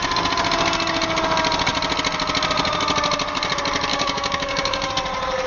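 Hadley Puffy air horn compressor running steadily as it pumps the air tank up past 100 psi. It makes a rapid, even chatter with a hum that sinks slowly in pitch.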